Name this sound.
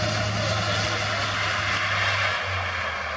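jet engine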